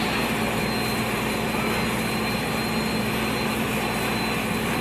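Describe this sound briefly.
Steady machinery drone from the cargo-unloading equipment, with a constant low hum and a faint high whine.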